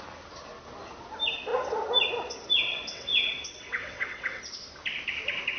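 Animal calls: a run of short, high chirping calls, four alike about half a second apart, then a quicker stuttering series near the end.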